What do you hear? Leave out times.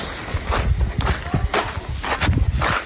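Footsteps on a soft dirt garden path.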